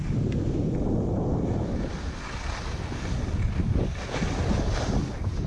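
Wind rumbling on the microphone of a skier moving downhill, mixed with the hiss and scrape of skis on groomed snow, with a few sharper scrapes in the second half.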